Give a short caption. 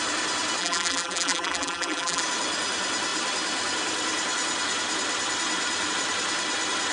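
Graco airless paint sprayer running steadily, its electric pump whirring with a steady high whine while the gun sprays a continuous jet of liquid with a hiss.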